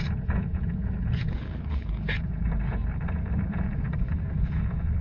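Wind buffeting the microphone of a motorboat under way, a steady heavy rumble, with a few brief knocks in the first half.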